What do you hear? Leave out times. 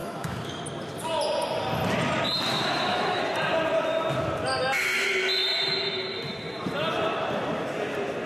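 Indoor pickup basketball in a reverberant gym: a ball dribbling on the hardwood floor, sneakers squeaking in many short, high squeaks, and players calling out.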